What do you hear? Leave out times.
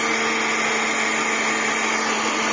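Electric jug blender running at speed, grinding mango chunks and sugar into pulp. A steady, even whirr.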